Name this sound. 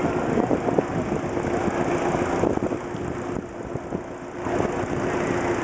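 boat engine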